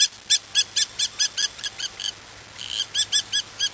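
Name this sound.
animal call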